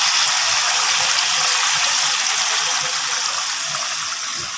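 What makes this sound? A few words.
frying food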